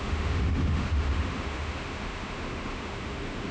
It is night and a storm is approaching the shore, several distant thunders.
distant, Talamanca, coast, thunders, night, wind